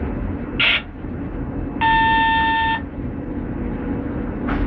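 Cab of a TEP70BS diesel locomotive under way, with a steady low rumble of engine and running gear. About two seconds in, a loud, steady beep-like tone sounds for about one second. Short hissing bursts come about a second in and near the end.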